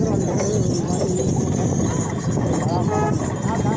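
A bullock cart moving along a dirt track, with the bullocks' hooves and the cart rattling unevenly, and people's voices calling over it.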